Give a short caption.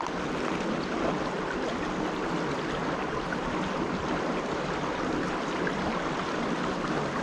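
Brook water running steadily in an even rush.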